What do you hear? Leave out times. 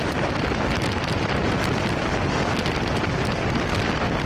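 Steady, loud wind rush on the microphone over the running rumble of a passenger train at speed, heard from an open window of the coach.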